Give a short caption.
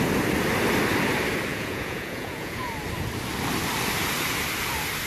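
Small surf waves breaking and washing up a sand beach.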